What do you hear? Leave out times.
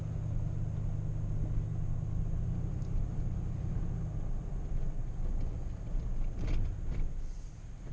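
Car engine and road rumble while driving.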